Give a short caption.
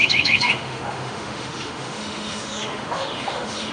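Songbirds singing outdoors with many short chirps and quick downward-sliding whistled notes.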